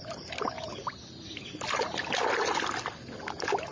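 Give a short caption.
Water splashing and sloshing in a basin as a hand swishes and scrubs a toy rifle in muddy water, in irregular bursts.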